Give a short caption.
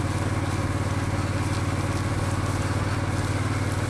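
Engine of a small off-road vehicle running steadily while driving over harvested corn stubble, with crunching and crackling of dry stalks under the wheels.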